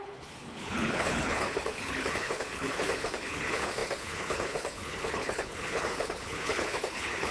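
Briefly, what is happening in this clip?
Indian Railways express train hauled by a WAP-4 electric locomotive passing at speed.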